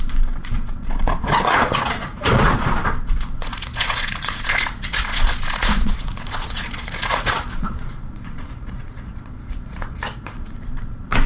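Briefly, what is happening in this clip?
Upper Deck hockey card packs being torn open by hand, their wrappers crinkling and tearing in irregular crackly bursts as the cards are pulled out and handled.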